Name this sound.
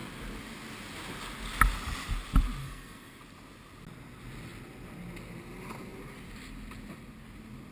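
jet ski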